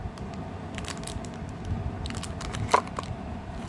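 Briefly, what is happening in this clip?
Cardboard packaging being handled: a white box and its inner tray lifted and shifted by hand, with scattered taps, clicks and light crinkles of plastic bags.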